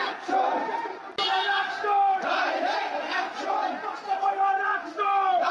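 A marching crowd of men shouting slogans together, with long drawn-out syllables. There is a brief break about one and a half seconds in.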